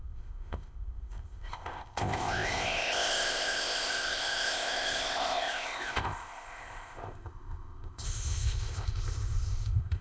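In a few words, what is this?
miter saw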